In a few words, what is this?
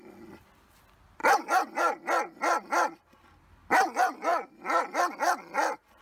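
dog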